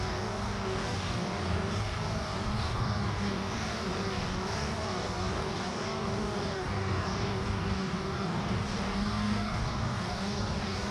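DJI Phantom 2 quadcopter's motors and propellers whirring loud and close, heard from the camera mounted on the drone, the several pitches wavering up and down as the throttle changes in flight.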